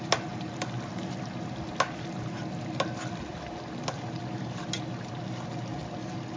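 A metal spoon stirring thick oxtail stew in a stainless steel pot, clinking sharply against the pot about five times, with the gravy sloshing. A steady low hum runs underneath.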